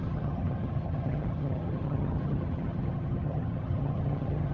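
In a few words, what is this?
outboard motor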